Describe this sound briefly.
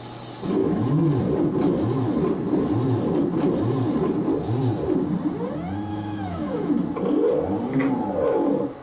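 Stepper motors of a 3D-printed robot arm whining in rising and falling sweeps as the joints speed up and slow down through each move.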